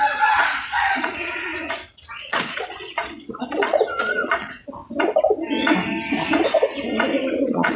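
Domestic pigeons cooing over and over, with a few sharp clicks among the calls.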